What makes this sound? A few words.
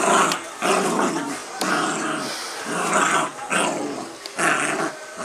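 dog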